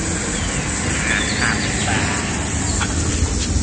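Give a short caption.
Outdoor street ambience: a low rumble and a steady high hiss, with faint short bird-like chirps and a few light clicks of a spoon and bowl at the food stall.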